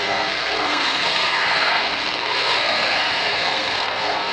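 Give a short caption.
Petrol chainsaw engine running at high revs.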